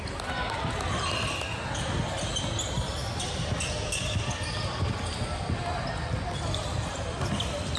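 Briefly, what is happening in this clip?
Basketballs bouncing on a hardwood gym floor during play, over a steady background of voices from players and spectators, echoing in a large hall.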